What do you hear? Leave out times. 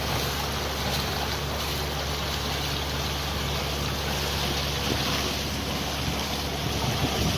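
Water rushing and splashing along the hull of a sailing yacht under way, with a steady low hum underneath.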